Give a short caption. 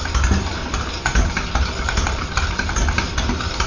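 A wire whisk beating a thick mayonnaise-and-yoghurt sauce in a stainless steel bowl: rapid, irregular clicking and scraping of the wires against the metal, over a steady low hum.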